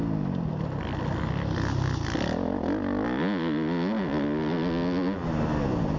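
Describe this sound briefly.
Motocross bike engine heard on board, revving hard and easing off again and again as the rider accelerates, shifts and brakes around a dirt track.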